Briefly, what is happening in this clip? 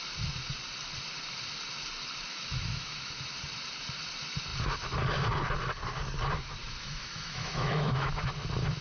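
Steady hiss of a stream's running water. Over it come a few low rumbling knocks.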